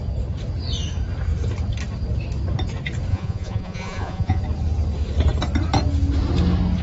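Chopsticks and spoons clinking now and then against ceramic soup bowls as two people eat.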